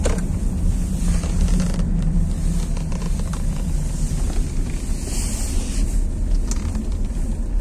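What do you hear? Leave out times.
Cabin noise of a Volvo XC60 on the move: a steady low engine and road rumble as the car slows from about 60 to 40 km/h off the throttle, coasting in Drive.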